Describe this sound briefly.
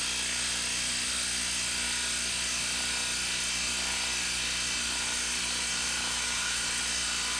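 Hilti brushless cordless impact driver driving a 4-inch lag screw into a wood log.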